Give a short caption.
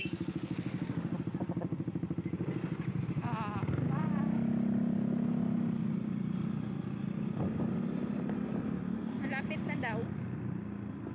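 Motorcycle engine idling with an even low beat.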